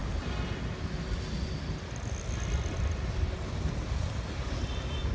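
Wind buffeting the microphone of a camera moving along with a cyclist, a steady low rumble.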